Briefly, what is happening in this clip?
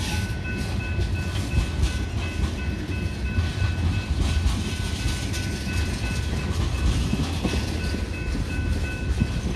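Freight train's tank cars and covered hoppers rolling past close by: a steady low rumble with scattered clacks of wheels on the rail, and a faint steady high whine held over it.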